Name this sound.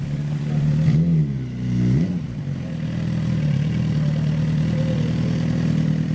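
motorcycle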